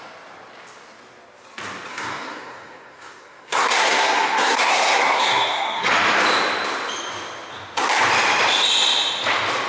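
Squash rally: the ball smacked by rackets and off the court walls, sharp echoing hits every second or two, faint at first and much louder from about three and a half seconds in. Brief high squeaks of shoes on the wooden court floor.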